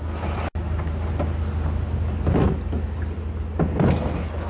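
Two plastic clunks, about two and a half and four seconds in, as the top section of a portable cassette toilet is unlatched and lifted off its waste holding tank, over a steady low hum.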